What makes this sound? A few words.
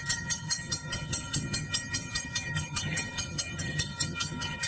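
crossing bell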